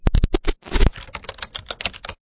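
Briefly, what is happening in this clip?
Loud, rapid clatter of clicks like typing on a keyboard, in two runs.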